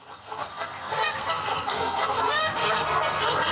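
A dense chorus of many overlapping bird calls, fading in from silence over the first second or two, with two short rattling trills among them.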